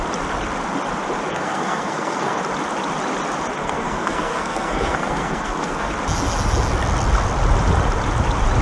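Shallow river current rushing steadily over a rocky bed. About six seconds in, a louder low rumble joins it.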